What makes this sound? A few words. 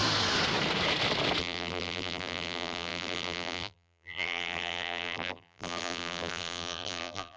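truck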